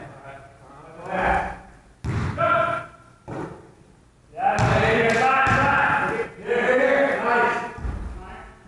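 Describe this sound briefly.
A basketball bouncing on a hardwood gym floor in repeated short thuds, with players' voices calling out between and over the bounces, in a large echoing hall.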